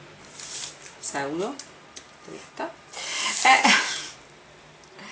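A pencil drawn along a ruler on baking paper, scratching in a few short strokes, the loudest about three and a half seconds in.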